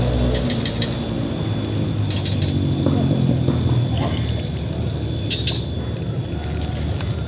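Insects chirping in repeated short trains of quick, high-pitched pulses, over a low steady hum. A brief warbling call comes in right at the end.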